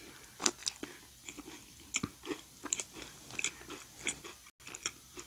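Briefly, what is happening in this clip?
Close-up chewing of a macaron: the crisp shell crunches and crackles in many small, quick bites and chews.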